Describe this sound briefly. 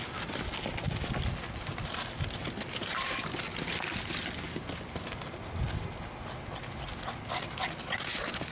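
Puggle puppy and another dog scuffling and running through grass and dry leaves as they play.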